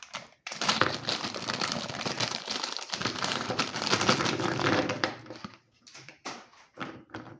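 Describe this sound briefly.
Foil-lined plastic biscuit wrapper crinkling as it is handled and shaken.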